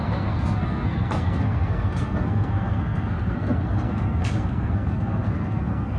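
Airport terminal ambience: a steady low rumble, with a few sharp clicks about one and four seconds in.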